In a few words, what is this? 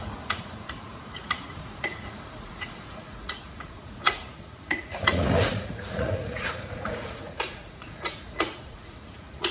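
wrench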